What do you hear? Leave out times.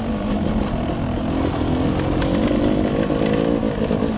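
Dirt bike engine running under load on a trail, its revs rising and falling with the throttle, with wind and ride noise over it.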